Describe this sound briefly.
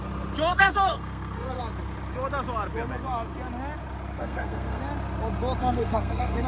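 Massey Ferguson tractor's diesel engine running steadily at about 1500 rpm under load, driving a rotary tiller-ridger through hard ground in low first gear.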